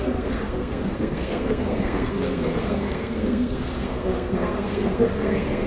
Castello, Venezia, Italien - campo ruga
campo ruga, castello, venezia